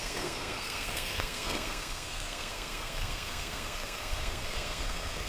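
Chicken pieces frying in oil in a heavy black kadai, sizzling, as a wooden spatula stirs and scrapes them; the chicken is being sautéed in oil alone, with no water added. The frying gets louder about halfway through.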